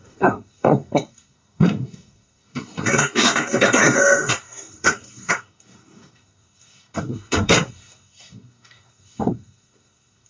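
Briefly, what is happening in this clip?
Knocks and clinks of kitchen dishes and utensils off-picture while a bread patty is coated for frying.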